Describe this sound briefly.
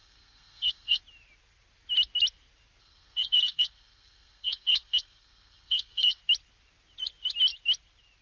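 Rain quail calling.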